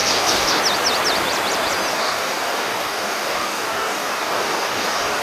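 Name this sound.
bird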